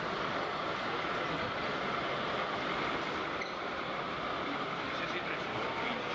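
Steady background hubbub of a busy hall, with indistinct voices.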